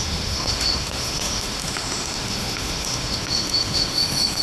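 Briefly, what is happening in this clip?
Crickets chirping in steady pulsed trills, with occasional sharp clicks of a knife cutting on a wooden board.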